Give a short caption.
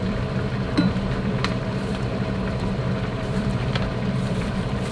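Steady low mechanical hum of a running appliance.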